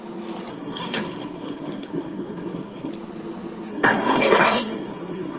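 Metal cutlery clinking against tableware: one light clink about half a second in, then a louder clatter of clinks and scraping about three and a half seconds in. A faint steady hum runs underneath.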